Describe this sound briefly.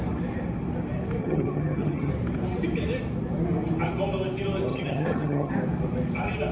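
Background speech throughout.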